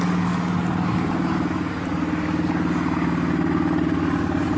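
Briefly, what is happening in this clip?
A faint, steady engine hum with a slight pitch drift.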